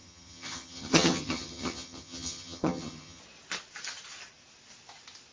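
Handling noises of stickers being pressed onto a board: a few soft knocks and rustles, the loudest about a second in and another about two and a half seconds in, with smaller clicks between.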